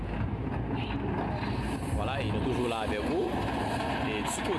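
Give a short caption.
Steady low rumble of a wheel loader's diesel engine working, with people's voices talking and calling out over it.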